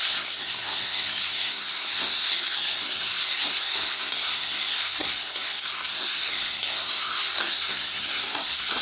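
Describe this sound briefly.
Chopped taro leaves and pieces of fried egg sizzling steadily in a karai as the water cooks off.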